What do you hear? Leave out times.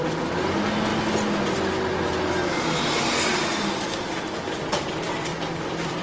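Cabin sound inside a Scania OmniCity double-decker bus on the move: the diesel engine's drone, its pitch rising and falling as the bus speeds up and slows, with frequent small rattles and clicks from the body and fittings.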